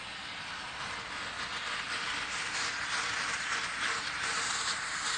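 Steam locomotive working as it moves up the track, its exhaust hissing in repeated puffs and growing louder about one and a half seconds in.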